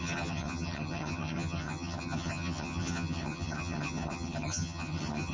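A wire whisk beating a thin chocolate mixture in a stainless steel saucepan, its wires ticking and scraping against the pan's sides and bottom in a quick, steady run.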